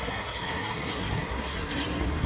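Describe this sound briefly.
An R160 subway train's wheels and motors rumbling as it approaches along the tracks, growing steadily louder.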